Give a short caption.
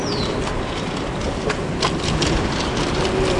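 Riding an electric kick scooter along a road.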